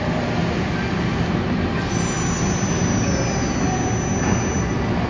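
Steady low hum and rumble of factory-floor background noise from machinery and ventilation, with a faint high whine in the middle.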